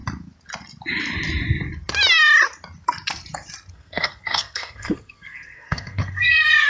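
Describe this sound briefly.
A young cat meowing.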